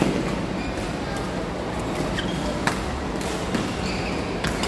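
Badminton rally: about three sharp racket-on-shuttlecock hits and short shoe squeaks on the court floor, over the steady background din of a busy multi-court hall.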